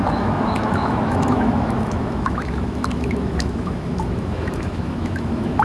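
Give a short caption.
Water dripping from a metal spout into a stone garden basin: irregular single drips, each a short rising plink, over a steady outdoor hiss.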